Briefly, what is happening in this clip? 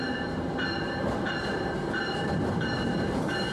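NJ Transit train pulling into the station along the platform, growing louder as it nears, with rail and wheel noise and squealing wheels and brakes.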